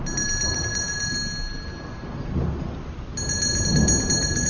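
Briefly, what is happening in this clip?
Thunderstorm.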